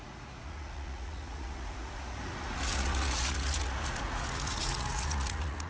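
Low engine rumble of a passing vehicle that builds over the first seconds and is loudest in the second half. From about halfway, a crinkling of a plastic packet and tissue paper being handled, with small clicks.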